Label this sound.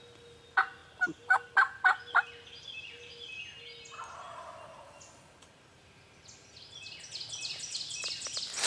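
wild turkey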